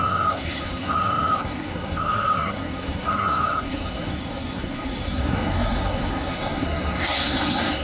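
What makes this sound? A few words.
reversing beeper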